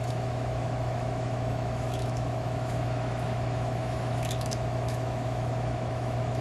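Steady low hum of room machinery, with a few faint crackles from vinyl electrical tape being unrolled and wrapped around a coaxial cable connector.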